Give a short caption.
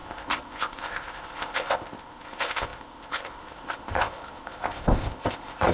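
Foil wrappers of Panini Select basketball hobby packs being torn open and crinkled by hand, in repeated short spells.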